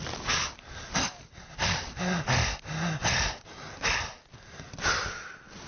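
A man breathing heavily right into the microphone: a string of short, hard breaths about every half second to a second, a couple of them slightly voiced.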